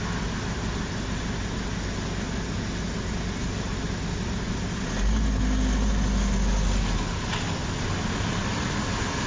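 Police car with blue lights approaching slowly, its engine and tyres making a steady low running noise, louder for about two seconds near the middle.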